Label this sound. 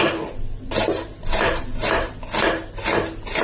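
knife chopping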